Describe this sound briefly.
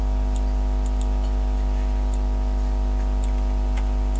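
Steady low hum of a running engine held at one speed.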